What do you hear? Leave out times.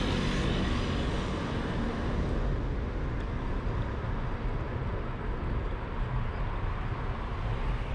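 Steady rush of wind and road noise from a moving vehicle carrying the camera, heavy low rumble throughout.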